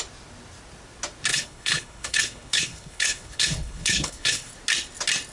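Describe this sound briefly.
3D-printed plastic Swiss lever escapement ticking as its balance wheel swings. A few faint ticks come first.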